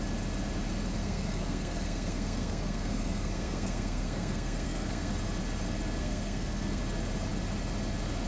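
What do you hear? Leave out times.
Helicopter in flight heard from inside the cabin: a loud, steady drone of rotor and engine, with a few faint steady whining tones over it.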